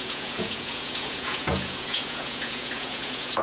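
Fish fillets shallow-frying in hot oil in a skillet: a steady sizzle with scattered small pops. There are a couple of louder knocks, one about halfway and one near the end.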